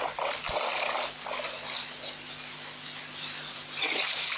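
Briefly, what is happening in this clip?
African elephant drinking at a waterhole: short noisy bursts of water and trunk sounds.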